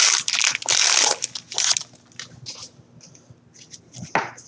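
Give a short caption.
Wrapper of a football trading-card pack crinkling and tearing as it is ripped open by hand, in a long run of crackly rustles.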